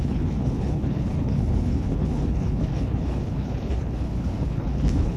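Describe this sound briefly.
Steady low road and engine rumble inside a car's cabin, a 4x4 running on winter tyres over a snow- and ice-covered highway.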